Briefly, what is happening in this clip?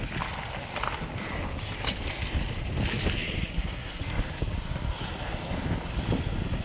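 Mountain bike riding over a gravel track: a steady, rough rumble of wind buffeting the microphone and tyres rolling on gravel.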